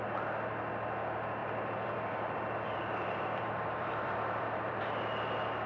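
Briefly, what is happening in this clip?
Steady construction-site machinery drone with a constant low engine hum.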